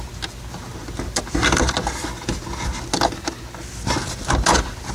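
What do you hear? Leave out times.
Scattered handling noises of hands working a bungee cord through a fibreglass rod holder.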